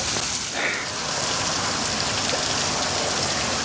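Water from a stone-wall garden water feature, its thin streams falling into the pool below with a steady, even splashing hiss.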